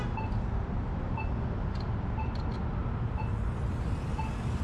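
Street traffic and engine rumble, steady and low, with a short high beep repeating about once a second.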